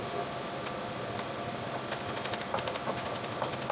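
A chef's knife tapping on a plastic cutting board: a handful of short chopping strokes in the second half, the last near the end loudest, over the steady hum of a fan.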